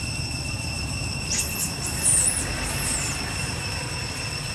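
A few short, high-pitched, wavering animal squeaks about a second in, over a steady high whine and low background rumble.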